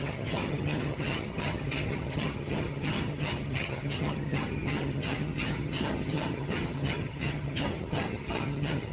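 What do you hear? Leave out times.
An Indian Railways electric locomotive approaches and passes.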